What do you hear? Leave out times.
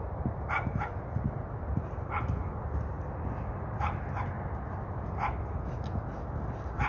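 A dog barking repeatedly: short single barks at irregular intervals, some in quick pairs, over a steady low rumble.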